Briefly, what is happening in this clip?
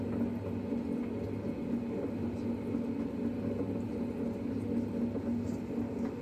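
Motorised rotary oil mill grinding sesame seeds, a pestle turning in the drum with a steady machine hum and low grinding rumble that does not change.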